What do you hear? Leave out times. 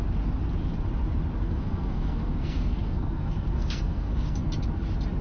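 Inside a sleeper train carriage: a steady low rumble with light clicks and rattles.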